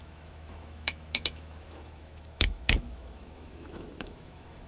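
Kitchen scissors snipping and crunching through the hard, armour-like scaled skin of a Florida gar: about six sharp, irregular snips, the two loudest a little past halfway.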